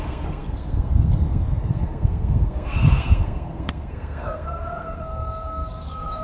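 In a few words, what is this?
bird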